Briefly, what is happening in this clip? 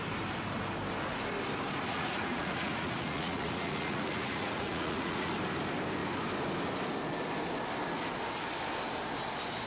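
Jet engines of an Airbus A320-232, twin IAE V2500 turbofans, as the airliner comes in to land: a steady, loud jet noise.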